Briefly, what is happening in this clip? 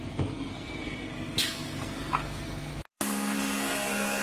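Automatic wood copy lathe running at high speed, its knives cutting spinning wooden handle blanks into shavings.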